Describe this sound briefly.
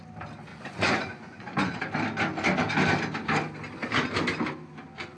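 Tracked excavator working on rocky ground: its diesel engine runs steadily under load while the steel tracks and bucket clank and knock against rock and soil many times over, with a few brief squealing tones from the machine.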